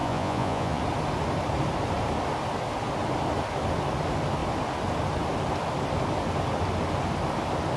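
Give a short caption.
Steady rushing of water flowing through a concrete irrigation canal, with a small inflow splashing in from the bank.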